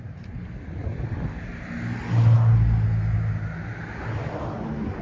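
A road vehicle passing close by, its engine and tyre noise swelling to a peak about two and a half seconds in and then slowly fading, with wind on the microphone.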